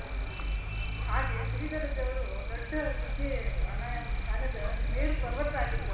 Dharwad, Garag Road, Shridharanand Asram
India, Karnataka, Ashram, insects, night, Namasté, Namaskar
18 February 2011, 19:48